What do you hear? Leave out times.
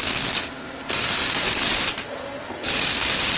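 Motorized Lego Technic snowmobile model driving under its battery-powered electric motor, its plastic gears and drive rattling and clattering.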